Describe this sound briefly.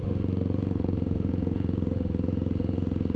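450 cc single-cylinder sport quad engine running at low speed.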